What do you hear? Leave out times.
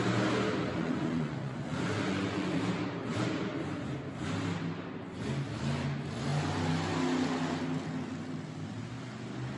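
Monster truck engine revving hard, its pitch climbing and falling again and again as the throttle is worked.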